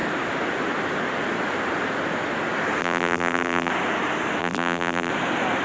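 Steady rushing of a fast, muddy river.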